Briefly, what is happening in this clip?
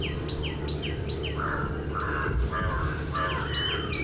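Birds chirping and calling.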